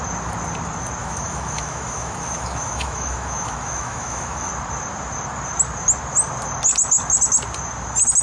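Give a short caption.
Insects chirping: a steady, high, rapidly pulsing trill that holds one pitch.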